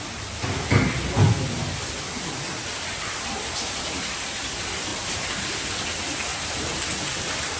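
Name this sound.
falling water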